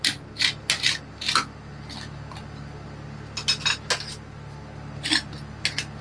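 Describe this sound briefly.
Metal spatula scraping and tapping against a steel ice-cream cold plate as it scores the frozen ice cream sheet.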